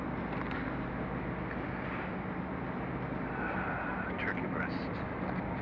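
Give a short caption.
Steady supermarket background: a constant low hum from refrigerated display cases under a continuous rushing noise. Faint voices can be heard in the distance.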